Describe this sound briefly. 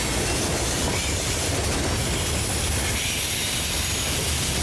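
Mixed freight train cars rolling past on steel rails: steady wheel-on-rail noise over a low rumble, with clicks from wheels over the rail joints and a faint high squeal from the wheels.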